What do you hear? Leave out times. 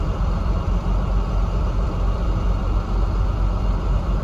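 KamAZ truck's diesel engine running steadily.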